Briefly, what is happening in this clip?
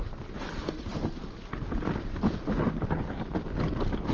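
Commencal Meta SX V4 enduro mountain bike descending a rough trail at speed: tyres on dirt and stones with a constant rush, and frequent sharp knocks and rattles from the bike over rocks and roots.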